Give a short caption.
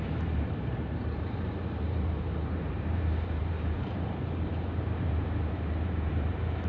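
Scania K230UB city bus heard from inside the cabin while under way: its rear-mounted diesel engine runs steadily under road and body noise.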